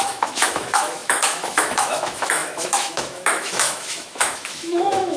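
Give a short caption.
Table tennis rallies: the ball clicking off the bats and bouncing on the table in quick succession, several rallies with short pauses between points.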